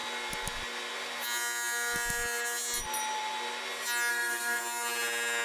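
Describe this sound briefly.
Table-mounted router with a bearing-guided flush-trim bit running at speed.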